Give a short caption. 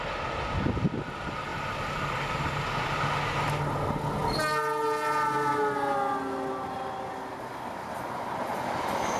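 A passing diesel-electric locomotive: its engine rumbles as it approaches.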